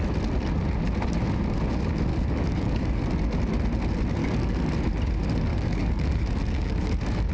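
Steady loud rumble heard from inside an Airbus A320's cabin as the airliner rolls down the runway after touchdown with its ground spoilers up: engine and landing-roll noise.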